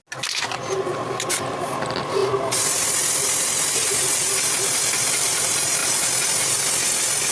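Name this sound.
spray can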